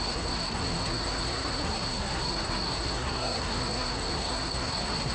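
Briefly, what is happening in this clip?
Shallow river flowing over a stony riffle, a steady rushing that never changes. Over it runs a continuous high-pitched chirring of insects.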